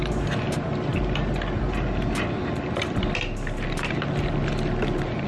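Clear plastic seafood-boil bags crinkling and shells clicking as hands pick through the food, over a steady background hum. A few sharper clicks come about three seconds in and one right at the end.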